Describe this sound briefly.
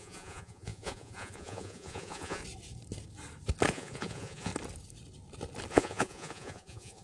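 Chunks of dry yellow dirt snapped and crumbled by hand, crumbs falling into a bucket of water: continuous gritty crunching and crackling with a few sharp, loud snaps.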